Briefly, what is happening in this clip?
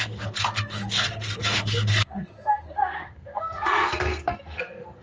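A coconut half grated on a flat stainless-steel hand grater.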